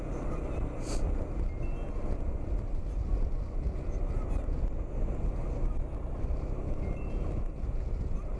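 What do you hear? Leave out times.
Wind and road noise from a moving Suzuki Skywave 400 big scooter, a steady low rumble with its engine under the wind.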